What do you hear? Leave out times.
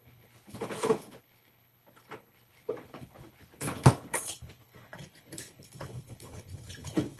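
Danish dough whisk stirring a runny egg, honey and yeast mixture in a glass bowl: soft, irregular sloshing and scraping.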